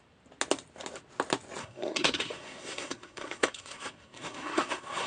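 A plastic courier packet and its packing tape being torn open and crinkled by hand: sharp rips and crackling rustles that start about half a second in.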